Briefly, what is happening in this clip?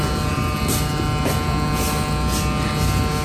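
Electric hair clippers buzzing steadily, with a few brief faint clicks.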